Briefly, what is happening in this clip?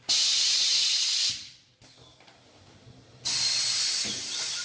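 Automatic baking-cup forming machine cycling.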